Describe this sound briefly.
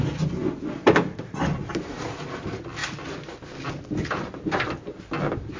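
Ratchet wrench clicking in quick runs as bolts are backed out of the truck's cab and body.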